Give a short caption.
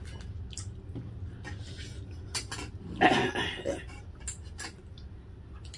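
Spoons and forks clinking now and then against ceramic plates and bowls during a meal, a dozen or so sharp separate clicks.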